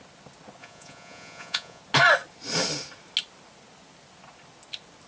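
A man clears his throat once after a sip of a drink, a short loud sound that drops in pitch, followed by a breathy exhale and a few small mouth clicks.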